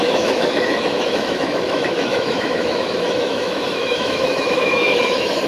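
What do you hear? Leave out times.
Cars of a CSX mixed freight (manifest) train rolling steadily past, a continuous rumble of wheels on rail, with a few sharp clicks as wheels cross rail joints.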